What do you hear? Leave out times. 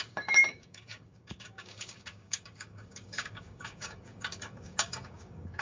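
Metal hand tools clinking against the bolts of a car's clutch pressure plate as they are undone.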